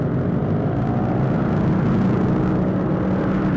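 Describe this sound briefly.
A column of motorcycles riding past one after another close by, their engines running loud and steady.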